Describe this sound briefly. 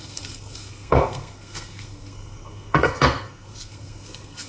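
Cookware handled on a ceramic hob: scattered clinks and knocks of pot lids and a spoon against metal pots, about a dozen separate strikes, over a steady low hum.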